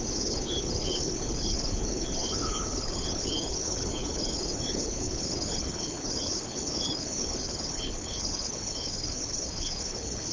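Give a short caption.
Crickets or similar night insects chirping steadily, several overlapping rhythmic trills at different pitches, over a low, even background noise.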